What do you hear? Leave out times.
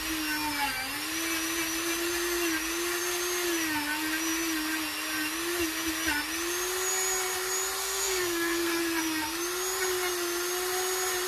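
Handheld rotary tool running at high speed, its bit working the bolt holes of an aluminium motorcycle engine side cover.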